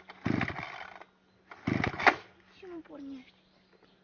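Two-stroke brush cutter being pull-started: the recoil starter cord is yanked twice, about half a second and two seconds in, and each pull spins the engine over in a quick rough rattle, but the engine does not catch.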